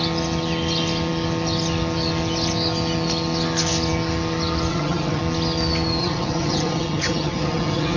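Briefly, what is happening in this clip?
A steady electrical hum holding one pitch with its overtones, with scattered short high chirps and a few brief falling whistles over it.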